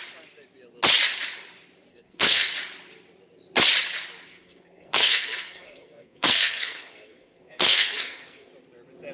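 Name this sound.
rifle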